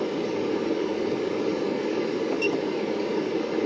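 Steady whirring noise like a running fan, with one faint click about two and a half seconds in.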